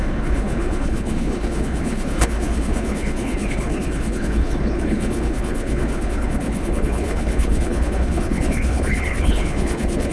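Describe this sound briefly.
Faber-Castell Polychromos coloured pencil shading on colouring-book paper: a steady, soft scratching of the pencil tip.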